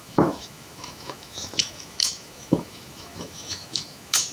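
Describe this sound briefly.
Kitchen scissors snipping into a roll of soft dough.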